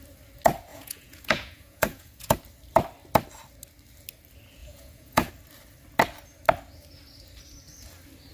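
Cleaver chopping glass noodles on a round wooden chopping block: sharp knocks, six in quick succession, a pause of about two seconds, then three more.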